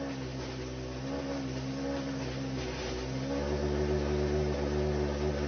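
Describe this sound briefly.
The BAR Honda F1 car's bespoke billet engine idling cold in neutral.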